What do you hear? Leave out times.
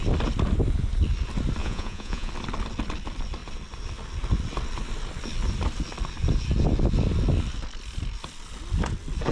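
Mountain bike riding along a dirt trail: tyres running over the ground with a steady rumble and frequent clattering knocks as the bike rattles over bumps.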